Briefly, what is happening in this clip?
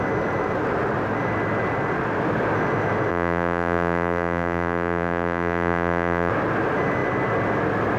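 Isuzu 3.2-litre petrol V6 running steadily just after a jump start from a small lithium booster.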